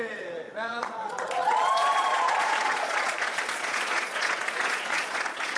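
A group of young people's voices calling out with falling pitch, then cheering, and from about two seconds in, many hands clapping in steady applause.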